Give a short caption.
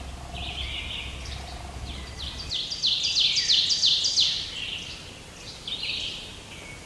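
Small birds chirping and twittering, many short high calls.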